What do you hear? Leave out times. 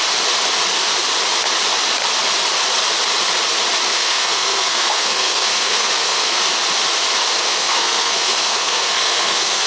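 Two thin waterfalls pouring into a shallow rocky pool: a steady rush of falling water.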